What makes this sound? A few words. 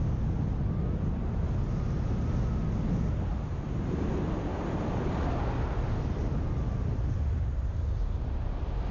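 wind noise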